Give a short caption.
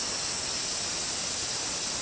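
Steam locomotive standing and releasing steam: a loud, steady hiss with no break.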